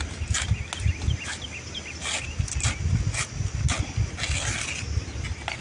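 Hands splitting and peeling a dry plant-fibre strip, giving irregular sharp crackles and snaps. Under it runs a low, uneven rumbling, with a few faint chirps.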